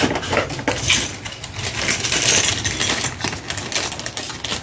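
Hands rummaging through a drawer of sewing supplies for a spare bobbin: a run of light clicks, clinks and rattles of small items.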